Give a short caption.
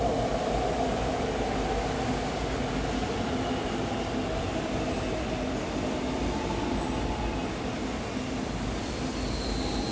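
Seoul Subway Line 4 ten-car electric train passing slowly through the station without stopping.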